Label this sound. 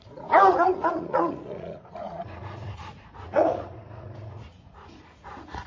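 dog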